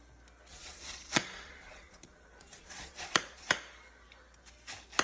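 Kitchen knife slicing down through a peeled watermelon, the blade knocking sharply on the countertop four times, with a few softer cuts between.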